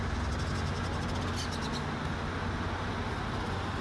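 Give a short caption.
Steady outdoor road-traffic noise with a low hum.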